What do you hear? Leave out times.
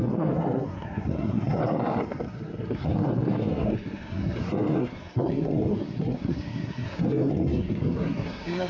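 Motorcycle on the move.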